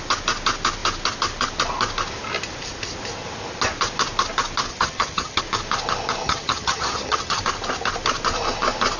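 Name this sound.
paintbrush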